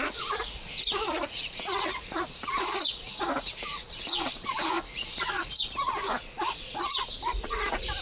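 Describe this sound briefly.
A brood of ducklings peeping continuously while feeding, mixed with lower, softer calls from the adult ducks.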